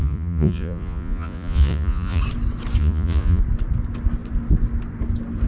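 Irregular clicking and metallic rattling over a low rumble and a faint steady hum, as a pike is reeled in and lifted aboard an aluminium fishing boat.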